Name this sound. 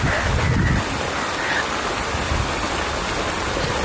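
rain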